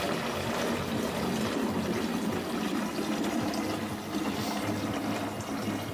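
Water pouring in a steady stream from a plastic canister into a bucket: about 3.5 litres of mixing water for bagged mortar.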